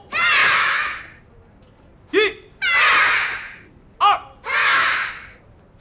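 A taekwondo instructor calls out a count, and each call is answered by a class of young children shouting together. There are three calls and three answers, about two seconds apart.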